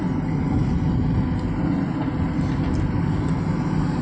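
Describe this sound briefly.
JCB 3DX backhoe loader's diesel engine running steadily while the backhoe arm works the earth.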